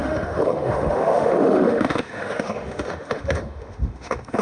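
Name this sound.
skateboard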